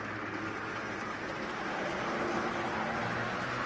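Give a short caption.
HO-scale model train running on sectional track.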